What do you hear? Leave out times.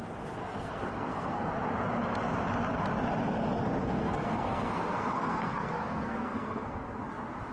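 A motor vehicle passing by.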